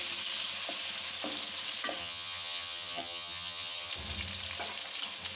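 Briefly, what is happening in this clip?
Chopped tomatoes frying in hot mustard oil in a kadai: a steady sizzle that slowly dies down as they start to cook down. A few knocks of the spatula against the pan are heard.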